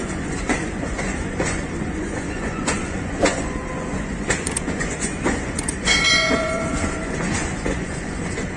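Pakistan Railways Tezgam passenger coach running along the track, a steady rumble with wheel clicks over the rail joints about once a second. About five and a half seconds in, a horn sounds once for about a second and a half.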